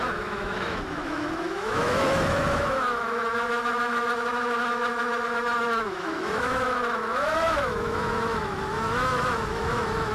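A small drone's electric motors and propellers whine, heard close up from its onboard camera. The pitch rises and falls with the throttle: it holds steady for a few seconds, drops sharply about five and a half seconds in, then wavers up and down.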